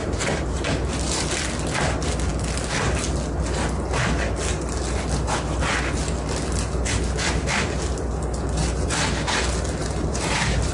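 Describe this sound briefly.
Kitchen knife chopping through a head of sour kimchi onto a plastic cutting board.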